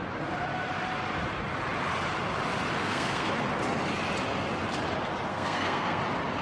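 Steady rush of jet aircraft engine noise, an even broad roar that swells a little midway, with a few faint clicks.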